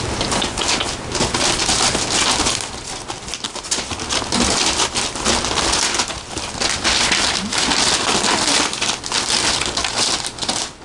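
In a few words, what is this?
puppies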